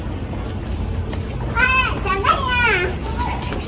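A young child's high-pitched voice: a couple of short vocal sounds that arch up and down in pitch about two seconds in, over a steady low background hum.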